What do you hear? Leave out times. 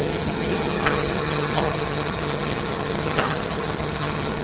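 Schmaltz R4-2500 cylindrical grinder running under power: a steady machine hum with several held tones and a few faint ticks.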